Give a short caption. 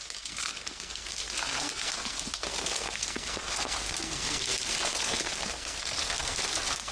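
Dry reed stalks rustling, cracking and snapping as people push their way through a dense reed bed.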